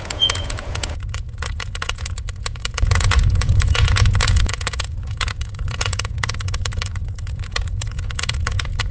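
Wood fire burning in a grate, crackling with many sharp, irregular pops over a low rumble; the pops are thickest and loudest about three to four seconds in.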